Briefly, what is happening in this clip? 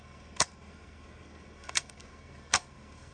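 Nerf Alphastrike Optic QS-4 spring-plunger dart blaster being fired.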